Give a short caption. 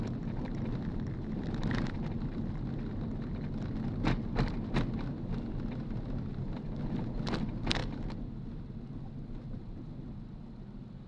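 Steady low rumble of a moving vehicle.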